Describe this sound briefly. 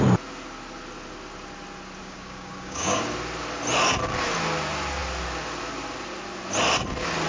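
Car engine and exhaust fitted with a clip-on fake turbo whistle at the muffler tip.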